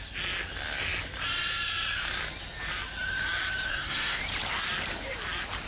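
Animal calls: several short calls, the loudest lasting under a second about one and a half seconds in, and a brief steady call about three seconds in.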